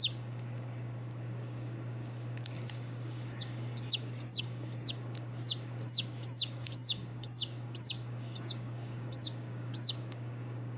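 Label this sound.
chick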